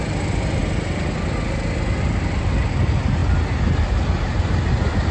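Diesel engines of farm tractors running as they drive past one after another, getting a little louder in the second half as the next tractor comes close.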